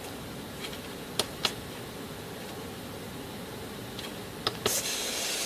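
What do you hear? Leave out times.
Three small hobby servos driven together by a servo tester, whirring with a high, hissy sound as their horns swing: first in several short bursts.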